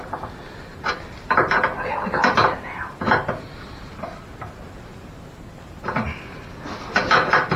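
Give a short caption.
Irregular clicks and knocks of metal parts and fasteners being handled while a wheel is bolted onto a new portable generator's frame.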